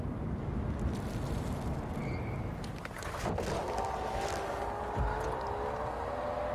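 Steady low hum of passing traffic and vehicles. About three seconds in there is a single sharp knock, and after it a few faint sustained tones that step up slightly in pitch near the end.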